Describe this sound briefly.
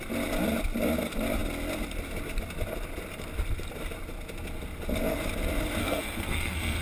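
Dirt bike engine running as the bike rides over rough, rocky ground, with steady low wind rumble on the helmet-mounted microphone.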